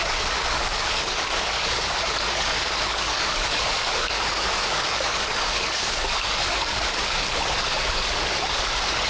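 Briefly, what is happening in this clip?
Shallow forest stream running over stones: a steady rush of flowing water with small splashes now and then.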